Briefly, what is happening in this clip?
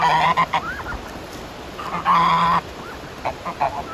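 Domestic greylag-type geese honking.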